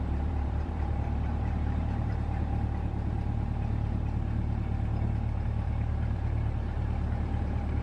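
A car engine idling steadily: a constant low drone with a faint steady higher tone above it.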